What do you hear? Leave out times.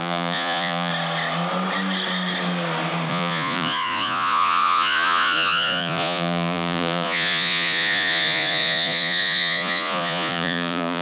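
Lada sedan drifting in circles: the engine revs up and down again and again while the rear tyres squeal and screech on the asphalt.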